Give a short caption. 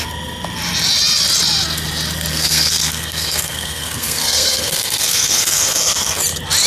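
Small electric motor and gearbox of a WPL C14 RC crawler whining as it crawls over bumpy ground in first gear, the whine rising and falling with the throttle and cutting out briefly several times.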